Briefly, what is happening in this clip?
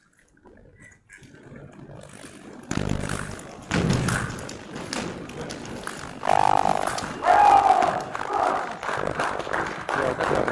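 Indistinct voices in a large, echoing sports hall, with scattered thuds and taps.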